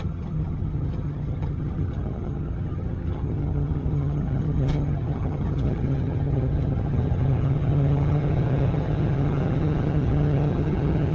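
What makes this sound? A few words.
tractor engine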